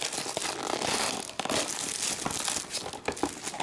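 Plastic shrink wrap crinkling and tearing as it is peeled by hand off a sealed cardboard box of trading cards.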